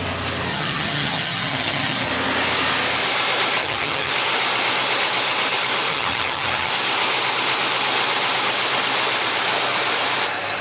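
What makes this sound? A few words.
truck engine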